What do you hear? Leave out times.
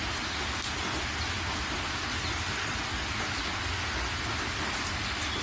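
Steady outdoor night ambience: an even hiss over a low rumble, with a few faint ticks.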